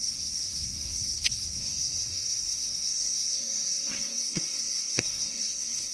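Insects buzzing steadily at a high pitch, over a low rumble of wind or water, with a few sharp clicks or knocks.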